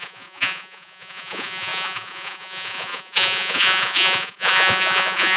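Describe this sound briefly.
A microfiber applicator mop swishing in irregular strokes over wet concrete as liquid densifier is spread, with the hiss of a hand pump-up sprayer wetting the floor.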